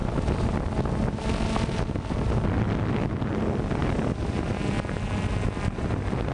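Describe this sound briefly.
Quadcopter motors and propellers whirring loudly at close range, with wind buffeting the microphone. A whine rises and wavers now and then as the drone manoeuvres.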